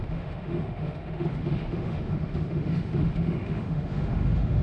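A boat motor idling: a low, steady rumble with a faint hum.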